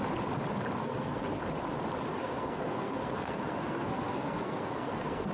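Volcanic hot-spring pit bubbling and venting, a steady rushing noise.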